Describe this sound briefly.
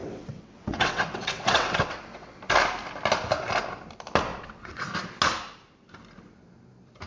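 Clicks, taps and scrapes of a 1:43 scale model car and its plastic display base being handled while the model is unscrewed from the base.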